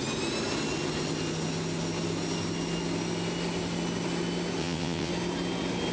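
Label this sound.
jet engine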